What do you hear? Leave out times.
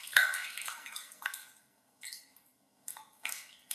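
Water being played with by hand, splashing and gurgling in irregular bursts.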